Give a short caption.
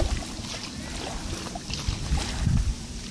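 Footsteps wading through shallow water, with small sloshes and splashes as the feet move.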